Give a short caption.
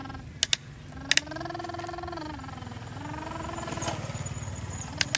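A child making engine noises with his voice: a long, buzzy lip-trill drone whose pitch slides up and down, broken by a couple of short pauses.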